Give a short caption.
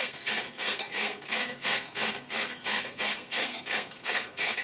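Workshop clatter from a log being set up on a large wood lathe.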